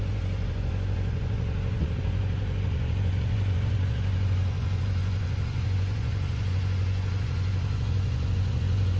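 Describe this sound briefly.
Kawasaki Ninja ZX-4R SE's 399 cc inline-four engine idling steadily.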